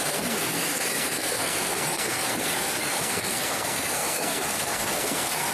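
Shallow rocky hill stream running fast over boulders: a steady wash of water noise.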